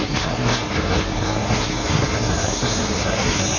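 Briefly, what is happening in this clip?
Austrian class 638 steam locomotive (ex-Prussian P8) pulling away slowly, heard from the footplate.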